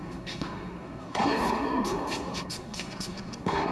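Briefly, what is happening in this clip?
Tennis ball struck by racket strings in a baseline rally.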